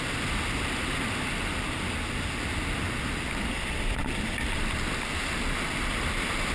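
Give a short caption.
Sea surf washing and breaking around coastal rocks in a steady rush, with wind on the microphone.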